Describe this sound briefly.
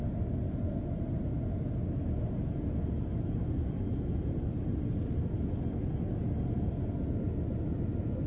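Steady cabin rumble and roar of a Boeing 787-8 in its climb after takeoff, from its two GEnx-1B turbofan engines and the airflow, heard inside the cabin over the wing.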